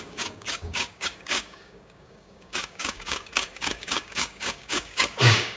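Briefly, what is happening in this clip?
Green chilli being grated on a stainless steel box grater.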